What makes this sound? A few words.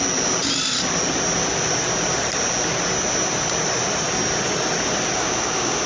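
cordless drill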